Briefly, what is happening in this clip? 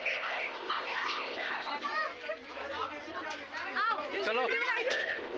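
Several people talking over one another, children's voices among them, with no single speaker standing out.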